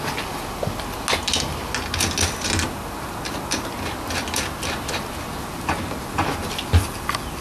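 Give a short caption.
Scattered light clicks, taps and knocks from a wooden antenna boom and its elements being handled and fitted together.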